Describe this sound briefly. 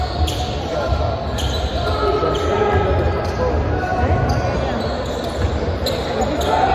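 Basketball bouncing on a hardwood gym floor during play, repeated knocks that echo in the large hall, over indistinct voices of players and spectators.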